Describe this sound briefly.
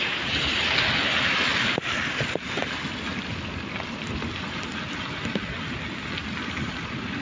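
Steady rush of rain and tyres on a waterlogged road from a moving vehicle.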